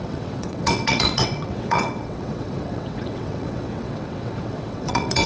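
Metal ladle clinking against a glass bowl while sauce is scooped out: a few quick ringing clinks about half a second in, a single one a moment later, then a denser run of clinks near the end.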